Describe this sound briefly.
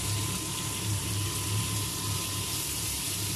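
Thin slices of pork belly sizzling on a ridged electric grill pan: a steady, even hiss, over a low, steady electrical hum.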